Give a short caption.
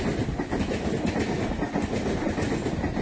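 Electric-locomotive-hauled express train of LHB coaches passing close at speed. It swells as the locomotive arrives.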